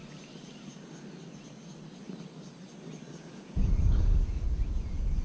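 Insects trilling faintly with a steady high note. About three and a half seconds in, a loud low rumble on the microphone starts suddenly and drowns them out.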